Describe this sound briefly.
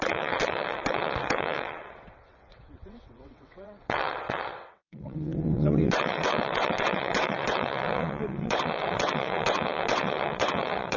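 Semi-automatic pistol fire in rapid strings of several shots each, separated by short pauses.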